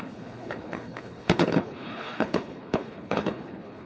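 Fireworks going off: one loud bang about one and a half seconds in, then a scattered string of smaller pops and crackles.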